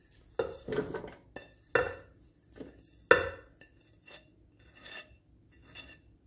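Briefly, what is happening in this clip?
Chopped onion, green chillies and coriander being scraped off a ceramic plate into a plastic food-processor bowl: a string of short clinks and knocks of crockery and utensil.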